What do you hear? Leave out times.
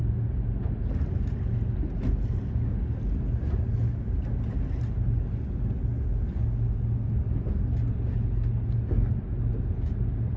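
A boat engine running steadily, a constant low drone.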